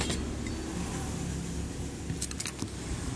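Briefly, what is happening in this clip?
Steady low hum of a motor vehicle engine running, with a few light clicks.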